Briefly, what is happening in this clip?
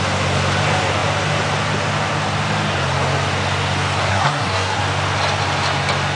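Timberjack cable skidder's diesel engine running steadily while dragging a log.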